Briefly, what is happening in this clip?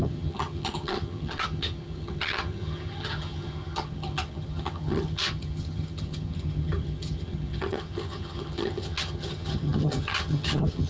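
Corded electric drill boring into a metal part clamped in a bench vise.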